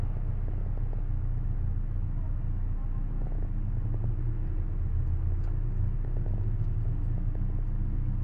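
Steady low rumble of a car engine idling.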